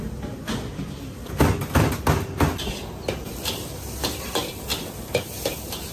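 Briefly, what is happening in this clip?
Metal wok spatula clanking and scraping against a wok while fried rice is stir-fried over a gas flame.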